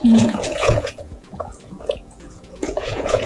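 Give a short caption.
A whisk beating thick batter in a stainless steel bowl, in rapid scraping strokes.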